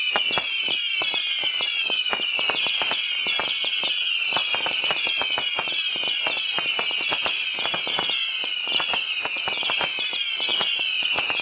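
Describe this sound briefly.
A Saturn missile battery firing.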